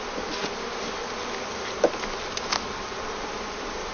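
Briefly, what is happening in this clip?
Honeybee colony buzzing steadily from an open hive box, a dense, even hum. A few sharp clicks and scrapes of a metal hive tool prying wooden frames loose stand out above it.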